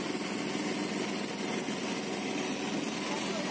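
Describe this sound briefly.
Auto-rickshaw's small engine running steadily with road noise, heard from inside the moving vehicle.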